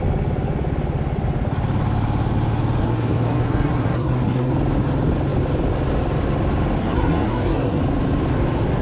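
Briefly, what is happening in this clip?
Royal Enfield Meteor 350's 349cc single-cylinder engine and exhaust running steadily as the motorcycle cruises, heard from the rider's seat.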